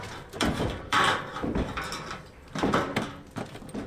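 A sheet-metal roofing trim piece being clamped and folded with a hand bender, giving a few sharp metallic rattles and clanks as the panel flexes.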